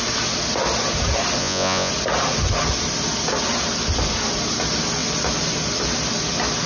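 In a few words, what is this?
water tap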